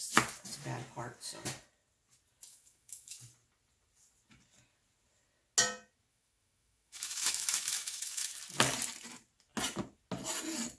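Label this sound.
plastic bag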